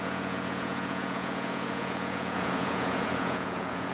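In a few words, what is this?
paramotor engine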